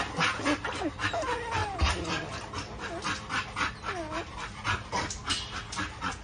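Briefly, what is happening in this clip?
XL pit bull panting rapidly up close, with a few short whines.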